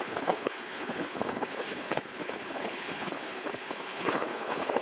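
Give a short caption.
Union Pacific freight train of three-bay covered hopper cars rolling past close by: a steady rumble of steel wheels on rail.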